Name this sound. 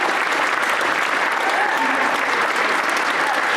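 audience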